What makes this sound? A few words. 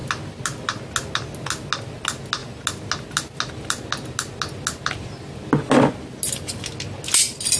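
door lock control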